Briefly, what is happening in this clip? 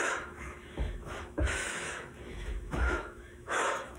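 A woman breathing hard during box jumps onto an upholstered ottoman.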